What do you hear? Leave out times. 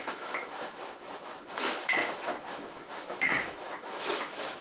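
Wooden rolling pin rolling out knish dough on a silicone baking mat.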